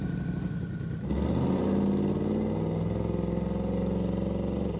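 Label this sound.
car engine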